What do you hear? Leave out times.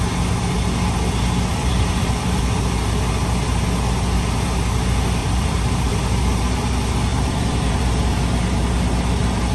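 Semi truck's diesel engine idling steadily, heard from inside the cab, with a few faint clicks.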